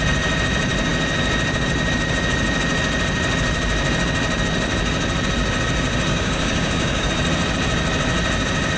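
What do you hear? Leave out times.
Bell helicopter in flight, heard from inside the cabin: steady rotor and engine noise.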